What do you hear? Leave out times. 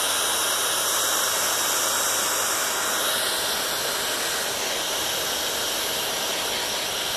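Hand-held hair dryer running steadily, blowing air through long hair: a continuous rushing hiss with a faint high motor whine.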